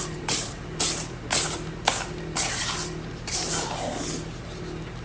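Wooden spoon stirring thick cake batter in a stainless steel bowl: faint swishing, scraping strokes about twice a second.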